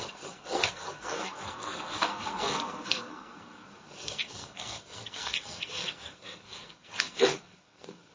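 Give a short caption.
Serrated bread knife sawing through the crust and crumb of a wholemeal loaf: quiet rasping back-and-forth strokes in several bursts.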